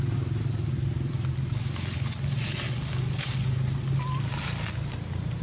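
A motor vehicle's engine running steadily, a low drone that slowly fades. There are a few brief clicks in the middle and a short, faint high squeak about three and a half seconds in.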